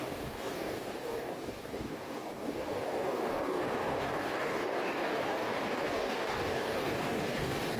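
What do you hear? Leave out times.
Sea surf washing in along the shore, an even rushing noise that swells and eases as the waves come and go.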